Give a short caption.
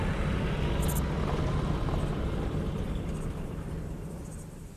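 Layered ambient soundscape.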